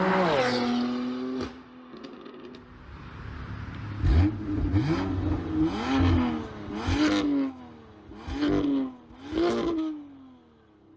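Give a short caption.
BMW M3 Competition's twin-turbo inline-six with its exhaust valves closed. First the car accelerates past.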